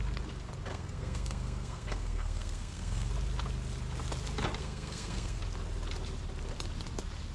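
Pickup truck engine running low and steady as the truck creeps along a dirt woods trail, with tyres crunching over dry leaves and snapping twigs in frequent sharp cracks, one louder crack near the end.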